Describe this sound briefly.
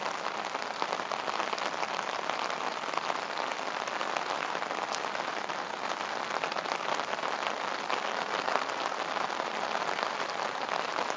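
Steady rain falling, with many sharp little ticks of single drops hitting.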